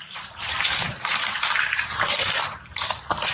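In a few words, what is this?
crunching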